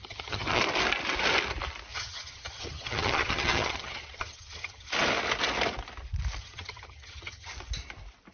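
Plastic bag of autumn organo-mineral fertilizer rustling and crunching as a gloved hand scoops from it and scatters the fertilizer over dry leaves and soil. It comes in three bursts about two seconds apart.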